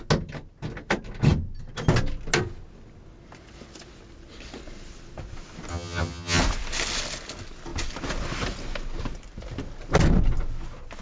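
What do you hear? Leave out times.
Scattered knocks and clicks as a driver gets into a kei truck's cab.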